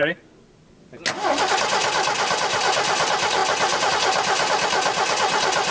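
A 1977 Jeep CJ's carbureted engine fires up suddenly about half a second in, then runs loudly and steadily.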